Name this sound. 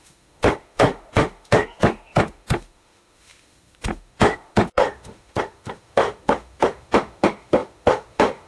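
meat cleaver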